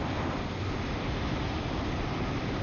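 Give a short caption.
Steady wind noise on the microphone of a motorcycle riding along at road speed, with the bike's running and road noise underneath.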